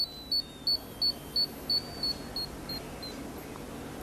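SDL90ec laser hair removal unit's audible ready-to-fire warning beeper giving short high beeps about three a second, growing fainter and dying out about three seconds in, as the switched-off unit's power discharges internally.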